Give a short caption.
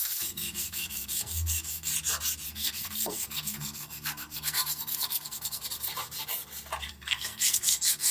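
Dried filler putty on a metal kitchen-scale pan being sanded down by hand.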